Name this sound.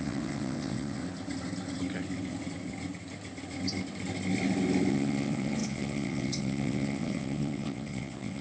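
car engine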